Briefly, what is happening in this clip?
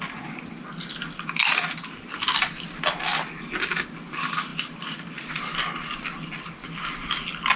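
Close-up crunching and chewing of tortilla chips: a string of small crisp crackles.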